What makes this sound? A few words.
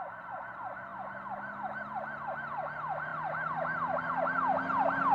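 siren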